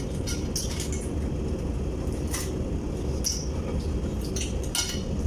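Crabs being eaten by hand: scattered short clicks and cracks of shell being broken and picked apart, with small plate clinks, over a steady low hum.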